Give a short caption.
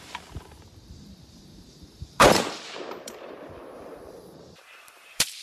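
Bear Creek Arsenal AR-15 in 6.5 Grendel fired from a bench rest.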